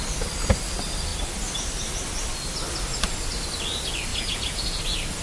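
A small bird chirping and then giving a quick trill of repeated high notes, over a low wind rumble on the microphone, with a couple of faint clicks.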